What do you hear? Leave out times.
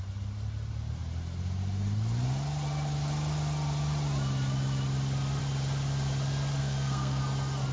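Rock buggy's 4.3 Vortec V6 engine revving up and down in several bursts as it works over rock.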